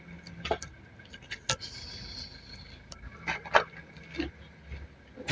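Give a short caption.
A cat gnawing a cooked chicken bone.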